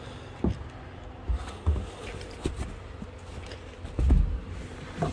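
Handling noise as cushions and the camper's plywood bed base are felt around: a few soft knocks and thumps, the loudest about four seconds in, and fabric rustling near the end, over a faint steady hum.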